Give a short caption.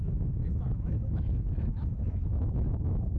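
Wind buffeting the microphone.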